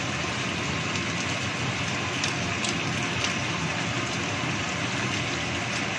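Chicken stewed in coconut milk simmering in a wok over a gas burner: a steady rushing, bubbling noise, with a few faint pops about two and a half seconds in.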